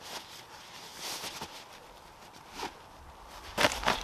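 Scattered rustling and scuffing, with two sharp knocks close together near the end.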